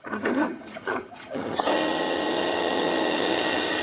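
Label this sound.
TIG welder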